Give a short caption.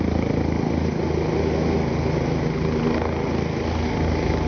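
Helicopter hovering low and descending to land, its rotor beating in a fast, steady rhythm with the engine running under it.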